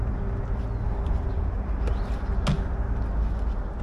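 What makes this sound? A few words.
tree cracking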